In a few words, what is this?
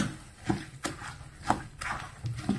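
spatula stirring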